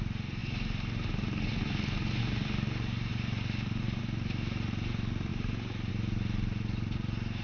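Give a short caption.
Royal Enfield motorcycle's single-cylinder engine running at a steady cruise, heard close from the bike, with a rush of wind and road noise over it.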